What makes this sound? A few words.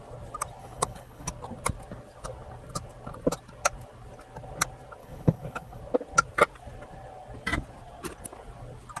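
hand tools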